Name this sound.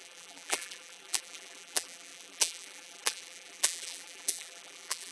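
hoe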